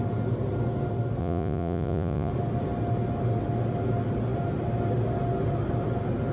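Seoul Subway Line 2 train running, heard from inside the car: a steady rumble with a constant steady tone over it.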